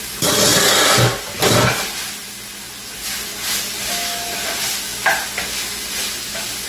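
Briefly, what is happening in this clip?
Ground meat sizzling in a stainless steel skillet while a wooden spoon stirs it and taps against the pan; diced onions and red peppers are stirred in with the meat.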